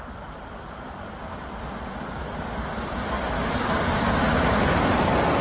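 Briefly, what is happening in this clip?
LMS Black 5 class 4-6-0 steam locomotive approaching on the main line.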